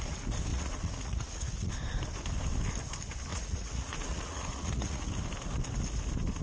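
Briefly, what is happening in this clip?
Mountain bike riding fast down a dirt downhill trail: a steady low rumble of tyres and air over the microphone, broken by frequent sharp rattles and knocks from the bike over bumps.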